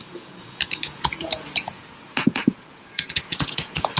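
Typing on a computer keyboard: irregular keystroke clicks in short runs, starting just under a second in.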